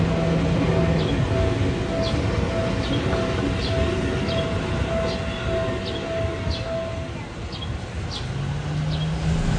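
Japanese level-crossing warning bell ringing in steady repeating 'kan-kan' pulses while an electric commuter train rolls past with continuous wheel and rail noise. The bell stops about seven seconds in, as the train clears the crossing.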